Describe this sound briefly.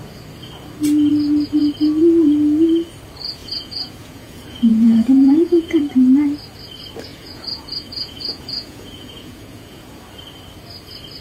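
A woman humming softly to herself in three short, wandering phrases, over faint insect chirping in quick repeated pulses.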